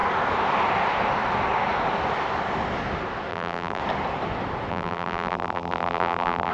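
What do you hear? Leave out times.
Road and wind noise of a bicycle ride, picked up by a handlebar-mounted camera, rising and falling as car traffic passes.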